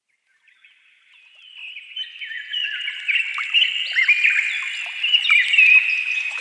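A dense chorus of many birds chirping and calling over one another, fading in from silence after about a second and a half and building steadily louder.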